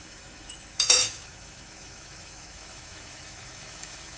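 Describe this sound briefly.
Bondas deep-frying in a kadai of hot oil, a steady sizzle while they are stirred and turned with a metal spoon.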